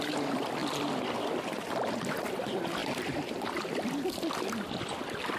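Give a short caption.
Double-bladed kayak paddle strokes in river water: short, irregular splashes and drips over a steady wash of moving water.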